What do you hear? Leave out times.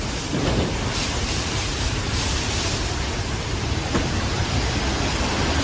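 Derecho windstorm with driving rain, heard from inside a building through glass doors: a steady, loud rush.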